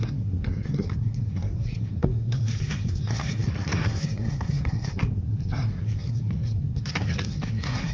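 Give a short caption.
Gloved hand crumbling chunks of Comet powdered cleanser and letting the powder sift through the fingers into a sink: soft crunching and crinkling with a few sharper crackles, over a low steady hum.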